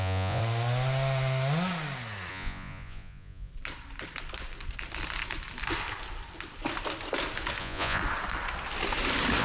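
Stihl MS250 chainsaw running, rising in pitch about one and a half seconds in and then dying away. A felled pine tree then cracks and snaps repeatedly as it tips over, building to a rush of breaking branches near the end as it comes down.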